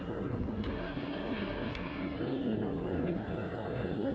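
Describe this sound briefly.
Rushing water of a waterfall stream.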